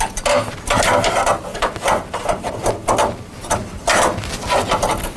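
A run of irregular clicks, knocks and scrapes from handling metal parts: Aqua Computer poweradjust units with their front panel being fitted into place in a PC case.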